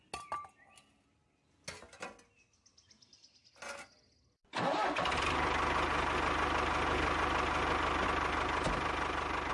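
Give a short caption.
A model tractor's motor runs with a steady engine-like drone in two stretches.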